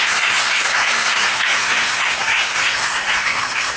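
Audience applauding: many people clapping steadily together, thinning slightly near the end.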